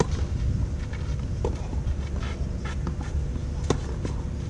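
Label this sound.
tennis ball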